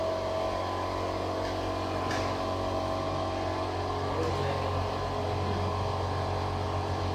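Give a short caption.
Handheld electric polishers with round buffing pads polishing an oxide floor, running with a steady high motor whine.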